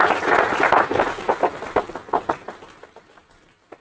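Audience applauding, the clapping thinning out and dying away about three seconds in.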